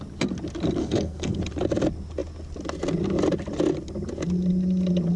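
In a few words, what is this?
trolling motor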